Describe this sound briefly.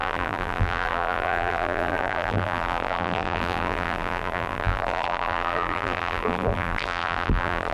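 Ice hockey rink during play: indistinct voices from the stands and bench over a steady hall din, broken by about six sharp, low thuds.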